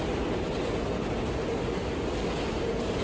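R142 subway car running between stations, heard from inside the car: a loud, steady, low rumble of wheels on the rails.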